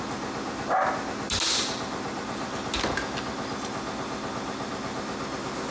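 Two sharp knocks, the louder about one and a half seconds in and a weaker one about a second and a half later, just after a short call, over a steady low machine hum.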